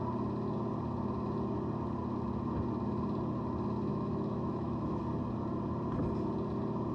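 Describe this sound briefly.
A steady machine hum made of several steady tones, unchanging throughout.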